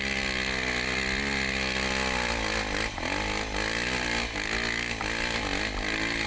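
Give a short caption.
KTM dirt bike engine running under the rider, its pitch rising and falling with the throttle, with clicks and clatter from stones on the trail.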